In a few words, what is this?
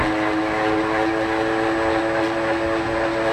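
vacuum pump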